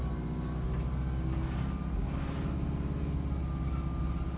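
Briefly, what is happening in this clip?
Alexander Dennis Enviro200 single-deck bus heard from inside the saloon, its engine and automatic gearbox pulling hard.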